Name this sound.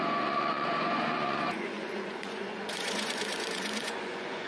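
motor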